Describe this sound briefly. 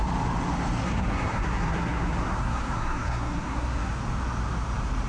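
Gusty wind from a hurricane's outer bands rushing through the trees.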